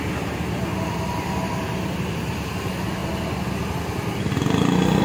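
Mercedes-Benz coach's diesel engine running as the bus pulls away at low speed, a steady low rumble that grows louder about four and a half seconds in as the bus turns toward the listener.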